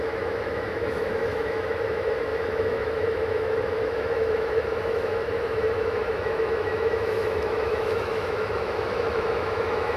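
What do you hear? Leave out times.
060-EA class electric locomotive hauling a passenger train slowly into the station, a steady hum growing louder as it approaches.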